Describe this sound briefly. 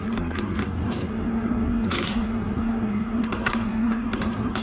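Torx screwdriver turning out the small screws of a TI-92 Plus calculator's plastic back cover.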